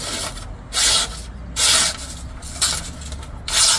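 A D2 steel knife blade slicing through a sheet of paper in a sharpness test: about five short, hissing slicing strokes. The blade cuts decently sharp.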